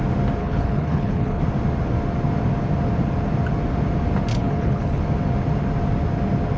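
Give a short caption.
Airliner cabin noise during the climb after takeoff: a steady low rumble of the jet engines and rushing air, with one steady hum tone over it.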